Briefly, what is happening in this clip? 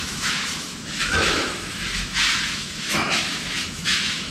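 A person breathing slowly during yoga stretches.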